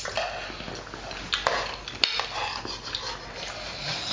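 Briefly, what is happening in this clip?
Metal spoons clinking and scraping on plates, at irregular moments, as several people eat rice from them.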